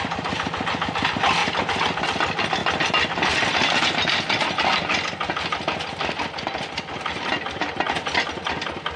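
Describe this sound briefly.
Kubota RD65 single-cylinder diesel engine on a walk-behind hand tractor running steadily with a fast, even chugging as the tractor is driven along.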